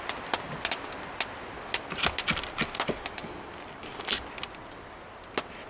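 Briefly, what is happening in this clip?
A knife tapping and chopping against a wooden cutting board in irregular strikes as garlic cloves are sliced.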